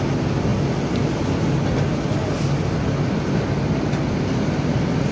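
Hydraulic chevron-belt bag stacker conveyor running, its rubber belt carrying sacks up the incline over its rollers with a steady mechanical noise and a few faint clicks.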